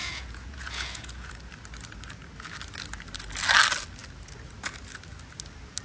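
A heron's bill snapping up food from the grass right by the microphone: one short, sharp crunch about three and a half seconds in, the loudest sound, after a brief rustle near the start.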